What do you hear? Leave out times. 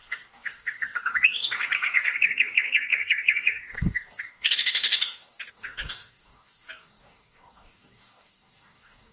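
Caged yellow-vented bulbul singing.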